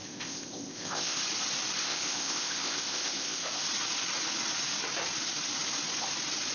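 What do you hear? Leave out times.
Food frying in oil in a pan on a stove.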